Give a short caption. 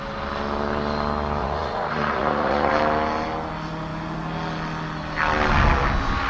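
Align T-Rex 600 electric RC helicopter in flight: the rotor and brushless motor whine rises and falls in pitch over and over as it manoeuvres and passes, with wind rumbling on the microphone.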